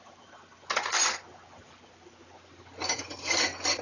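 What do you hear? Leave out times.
Dishes and cutlery clattering as they are handled during hand dishwashing.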